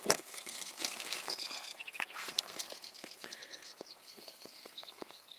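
Clicks and rustling of hands working a fishing hook and line close to the microphone while baiting with a worm, two sharp clicks near the start, with small birds chirping in the background.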